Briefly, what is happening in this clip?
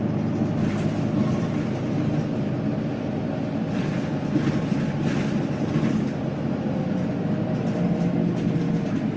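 Wright Gemini double-decker bus running, heard from inside on the upper deck: a steady engine and road drone with occasional rattles from the bus's fittings.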